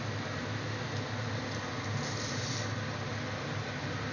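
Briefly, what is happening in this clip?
Steady hum and hiss of a kitchen background.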